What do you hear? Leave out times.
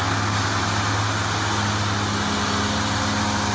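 New Holland CR9040 combine's diesel engine running steadily at a constant pitch while it unloads soybeans through its unloading auger.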